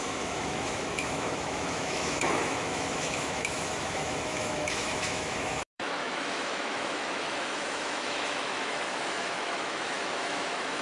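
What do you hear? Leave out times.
Machinery of a UV coating line for wood blind slats running: a steady machine hum with scattered clicks and knocks.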